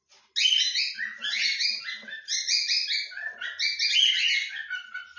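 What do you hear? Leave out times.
Cockatiel chirping in long runs of rapid, high chirps, broken by short pauses.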